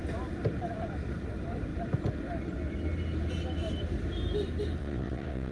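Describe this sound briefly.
Busy street ambience: traffic going by and people talking, with a steady background noise and scattered small clicks and knocks.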